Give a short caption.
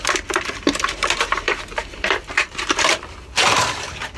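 Stiff clear plastic blister packaging crinkling and crackling in a rapid series of sharp clicks as a cordless tool battery is worked out of it.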